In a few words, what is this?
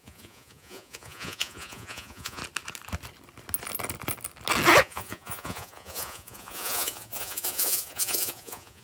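plastic pouch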